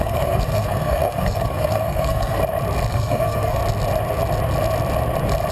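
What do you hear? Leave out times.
Steady rush of wind and road noise from a bicycle riding along a paved path, with freeway traffic mixed in.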